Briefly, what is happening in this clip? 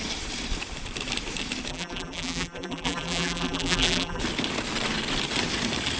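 Dog sled running over an icy snow trail: the runners scrape and the sled rattles in a steady, dense noise with fast fine clatter.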